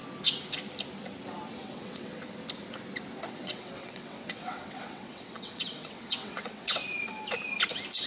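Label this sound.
chirps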